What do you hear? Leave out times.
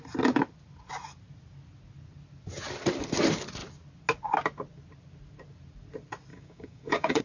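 Plastic bento box parts being handled and fitted together: scattered clicks and taps.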